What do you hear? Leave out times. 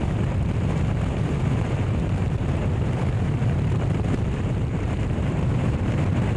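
Steady heavy wind rumble on a handlebar-mounted action camera's microphone while riding a motorcycle at road speed, with the motorcycle's running noise beneath it.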